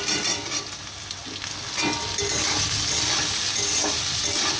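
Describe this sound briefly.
Potato and raw banana pieces sizzling in oil in a metal kadai, stirred with a metal spatula.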